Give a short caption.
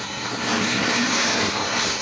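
Pot of saag (chopped spinach) cooking on a low gas flame, hissing steadily.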